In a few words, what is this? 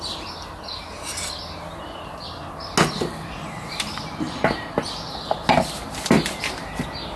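palette knife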